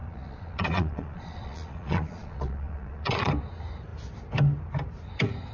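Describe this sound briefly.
Irregular metal clicks and clinks of a wrench being fitted to and swung on the forcing screw of a SeaStar steering-arm puller, slowly pressing the steering arm off the cylinder's collar.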